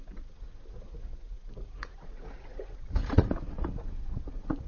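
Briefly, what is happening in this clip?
Steady low rumble of wind and sea around a small boat.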